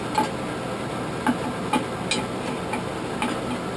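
Blacksmith's tongs and the hot tomahawk head clinking lightly against a metal box of lime, about six short, irregular metallic clicks over a steady low hiss, as the tomahawk is buried in lime to cool slowly and anneal.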